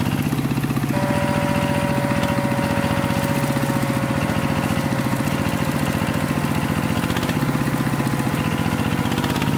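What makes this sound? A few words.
motor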